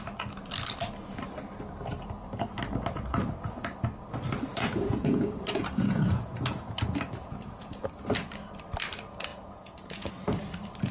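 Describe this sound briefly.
Plastic LEGO bricks being handled and pressed together.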